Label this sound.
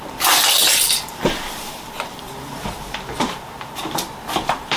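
door knock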